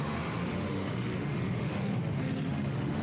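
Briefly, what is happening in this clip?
Several compact demolition derby cars' engines running and revving together, loud and continuous, their pitches wandering up and down.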